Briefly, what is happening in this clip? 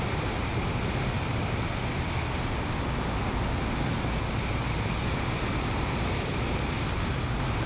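Car driving on a country road, heard from a camera on its bonnet: a steady mix of engine, tyre and wind noise.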